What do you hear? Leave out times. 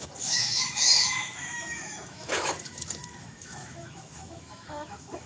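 Rhode Island White × Rhode Island Red cross chickens clucking softly and intermittently while pecking at grain.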